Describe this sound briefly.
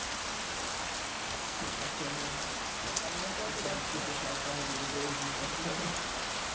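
Heavy rain falling steadily, an even hiss of rain on the grass.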